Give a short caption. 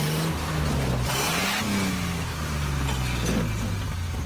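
Willys flat-fender jeep four-cylinder engine revving up and down as it crawls over rocks.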